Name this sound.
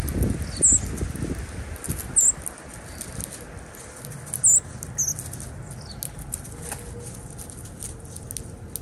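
northern cardinal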